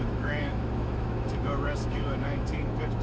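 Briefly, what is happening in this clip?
Steady drone of a pickup truck's engine and road noise heard inside the cab while driving, with a man's voice talking on and off over it.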